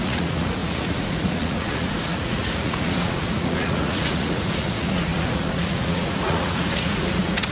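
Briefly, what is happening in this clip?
Steady hiss with a faint low hum under it, the room tone and noise floor of an auditorium recording.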